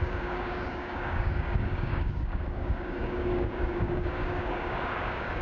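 Airbus A321-211's CFM56 jet engines running as the airliner rolls on the runway: a steady hum over a rumbling, gusting noise. Strong wind is buffeting the microphone.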